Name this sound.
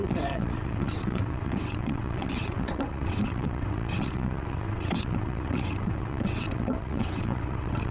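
engine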